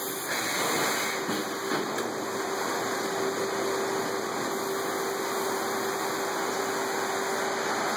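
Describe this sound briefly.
Sawmill head rig machinery running steadily with a constant hum.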